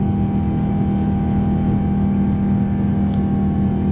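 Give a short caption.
Rolls-Royce Trent 1000 turbofan engines of a Boeing 787-9 Dreamliner heard from inside the cabin during the climb after takeoff.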